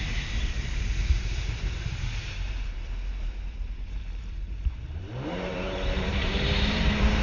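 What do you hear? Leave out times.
Jet ski engine revving up.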